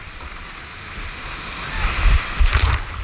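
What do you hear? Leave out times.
Whitewater rapids rushing past a GoPro in its waterproof housing, with water and wind buffeting the case in low thumps.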